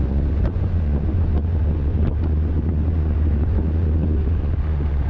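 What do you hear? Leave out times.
Steady wind rush and rumble on the microphone of a moving vehicle, over the continuous drone of its running engine and tyres on the road.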